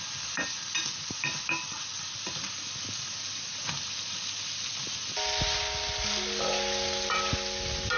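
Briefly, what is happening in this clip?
Meatballs and chopped vegetables sizzling in hot oil in a wok as they are stir-fried.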